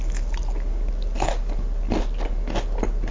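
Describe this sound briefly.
Close-miked chewing and biting of sauce-coated fried chicken, with many small, irregular crunches and mouth sounds.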